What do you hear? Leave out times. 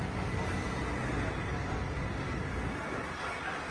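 Engine and road noise of a moving tour vehicle.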